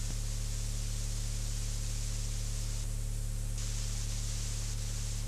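Steady tape hiss with a low electrical mains hum underneath and no recorded sound; the hiss thins briefly about three seconds in.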